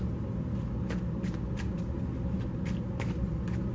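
Tarot cards being shuffled by hand: a string of light, irregular snaps and clicks, about two or three a second, over a steady low hum.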